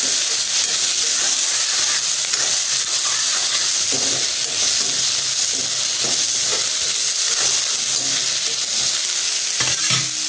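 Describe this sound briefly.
Chopped onion and garlic sizzling in hot oil in a pan, stirred with a spatula that scrapes and clicks against the pan.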